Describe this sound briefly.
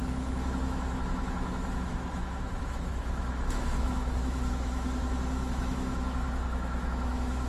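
Leyland Titan PD3 double-decker bus's Leyland O.600 six-cylinder diesel engine running steadily as the bus is driven, heard from inside the lower deck.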